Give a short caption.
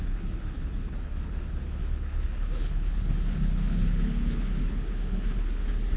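Street traffic.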